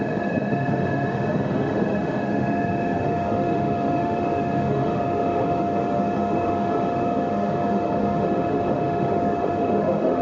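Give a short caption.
Helicopter engine and rotor running steadily, heard from on board as it descends and lands on a helipad.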